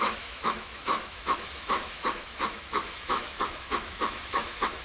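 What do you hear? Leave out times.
ČSD class 464.2 steam locomotive working hard from a standstill.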